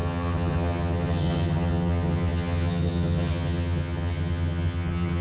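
Steady low background rumble with no speech.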